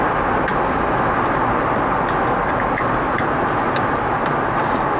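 Small hard-plastic clicks and taps as a phone-dock bracket is handled and fitted into a car's plastic centre console: a few faint clicks, then one sharper click near the end, over a low steady hiss.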